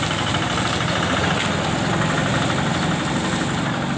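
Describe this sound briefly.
Steady hiss of rain and wet-street noise with a motorcycle engine running past.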